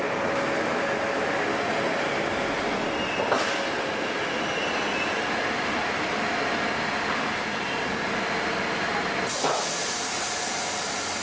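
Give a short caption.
Interior of a Moscow Metro 81-760/761 Oka car as the train runs into a station and stops.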